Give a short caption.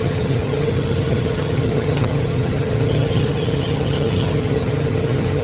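Workshop machinery running with a steady hum, with a few short clicks.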